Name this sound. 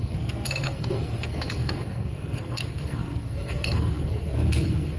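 gear puller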